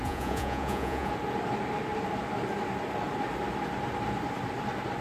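Chopped onions sizzling in hot ghee in a steel pressure cooker, a steady hiss.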